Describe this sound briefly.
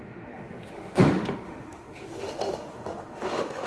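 Knocks and scraping clatter.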